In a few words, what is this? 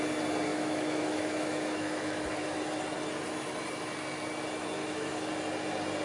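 vacuum cleaner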